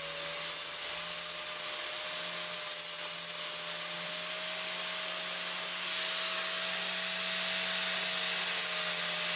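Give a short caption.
High-speed rotary tool grinding down the edge of a motorcycle chain guard. A steady high whine over a rough grinding hiss, the pitch sagging slightly now and then as the tool bears on the part.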